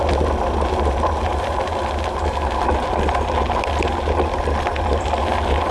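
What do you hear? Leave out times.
Bicycle rolling steadily along a gravel trail: a continuous tyre-on-gravel rumble with scattered small clicks, under a heavy low wind rumble on the camera's microphone.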